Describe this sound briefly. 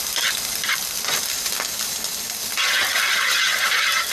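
Food sizzling in a frying pan, with a utensil stirring and scraping in bursts.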